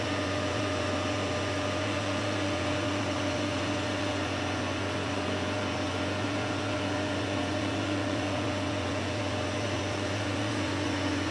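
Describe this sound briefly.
Sugar grinding machine (pulverizer) running steadily under its electric motor, a loud, even mechanical whir with rushing air through its pipework and a steady low hum.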